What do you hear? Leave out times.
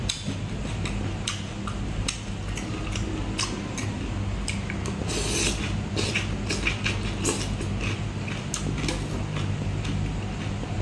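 Close-miked eating of spicy salmon and papaya salad: irregular wet chewing and mouth noises, with a metal spoon clinking and scraping on the tray, over a steady low hum.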